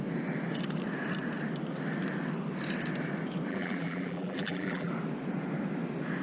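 Metal climbing gear clinking and jangling: a cam and carabiners on the harness rack are handled as a piece of protection is taken off to place in a crack, with a few sharp metallic clinks over a steady hiss.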